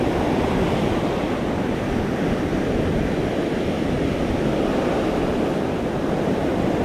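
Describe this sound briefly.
Ocean surf washing steadily onto the beach, with wind on the microphone.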